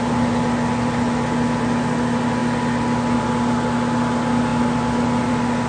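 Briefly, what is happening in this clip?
A steady hum with a constant hiss underneath.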